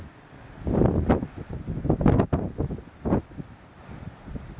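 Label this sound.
wind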